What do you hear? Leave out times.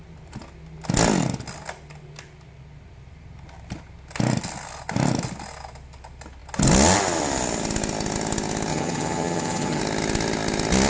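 Used Shingu 40cc two-stroke chainsaw being pull-started.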